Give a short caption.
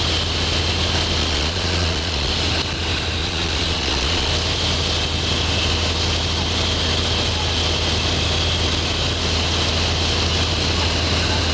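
New Standard open-cockpit biplane's radial engine droning steadily in cruise, with wind rushing past the open cockpit.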